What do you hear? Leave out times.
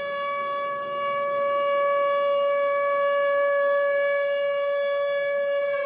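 Tornado warning siren wailing.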